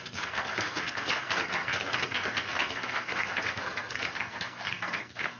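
Audience applauding: dense clapping that starts at once and tails off near the end.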